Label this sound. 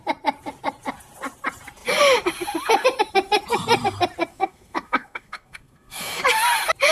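laughter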